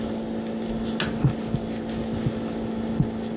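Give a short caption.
Scattered sharp clicks and light knocks of hand tools against the metal burner and blower assembly of a Munchkin boiler, over a steady low hum.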